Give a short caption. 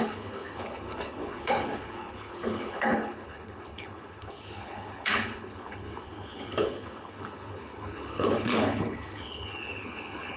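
Thick gravy simmering in a non-stick kadai.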